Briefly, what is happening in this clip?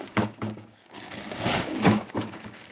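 Plastic packaging wrap crinkling and rustling in a series of short bursts as a rolled rubber truck bed mat is pulled and shaken out of it onto concrete.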